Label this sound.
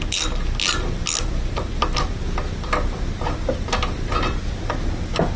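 ratchet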